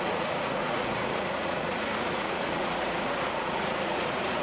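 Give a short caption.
Airbus H145 rescue helicopter with Fenestron tail rotor running at full rotor speed and lifting off, a steady loud rotor and turbine din.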